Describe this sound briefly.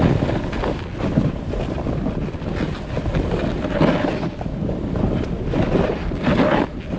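Wind rushing over the microphone of a camera moving down a ski slope, with edges scraping and hissing over packed snow in irregular surges.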